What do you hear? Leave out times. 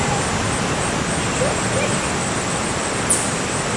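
Outdoor ambience.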